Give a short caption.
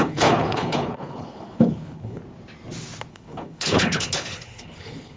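Irregular knocks, clunks and scraping bursts from handling around the sheet-metal sieves and separator grates of a combine harvester.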